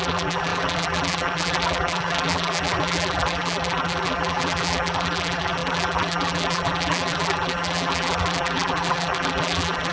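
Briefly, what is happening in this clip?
Steady, loud rush of the Dynjandisá river's waterfalls and the rapids below them, an even roar of falling and tumbling water with no change.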